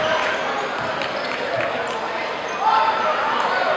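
A basketball being dribbled on a hardwood gym floor, a few separate bounces, over the chatter of spectators in the hall.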